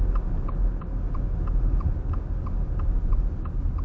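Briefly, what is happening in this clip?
Car driving, with a steady low road and engine rumble.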